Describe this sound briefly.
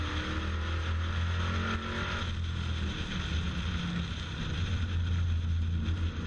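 Bomber stock car's engine running hard around an oval.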